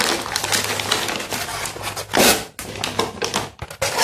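Plastic packaging bags crinkling and a polystyrene foam box being handled as the package is unpacked, an irregular run of rustles and clicks with one louder rustle about halfway through.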